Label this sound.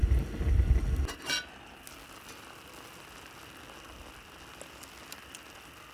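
wood stove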